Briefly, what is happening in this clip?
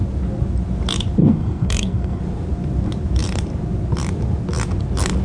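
Hand screwdriver backing out the strain screw in a Smith & Wesson Model 29 revolver's grip frame, releasing mainspring tension. A few scattered clicks come first.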